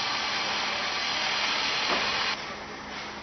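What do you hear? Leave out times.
Construction-site background noise.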